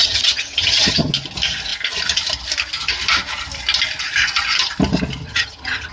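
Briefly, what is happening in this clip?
A hand stirring live crabs in a plastic bucket of shallow water: splashing and sloshing, with many small clicks and scratches of crab shells and legs against each other and the bucket.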